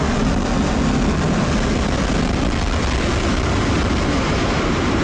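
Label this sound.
rocket engine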